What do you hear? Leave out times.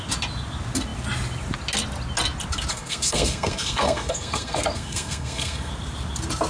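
Scattered light clicks and knocks as a compressed Dobinsons progressive coil spring, clamped in spring compressors, is worked by hand into the rear spring pocket.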